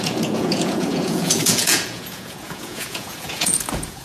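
Rolling suitcase wheels rumbling across the floor, with two sharp knocks a little under two seconds in as the case reaches the stairs, then softer steps and knocks on the staircase.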